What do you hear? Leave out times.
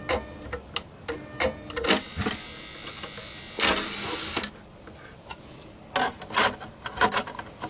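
Slim tray-loading optical drive from an iMac G4 being handled: a string of sharp clicks and taps from a plastic pick and the drive's tray mechanism.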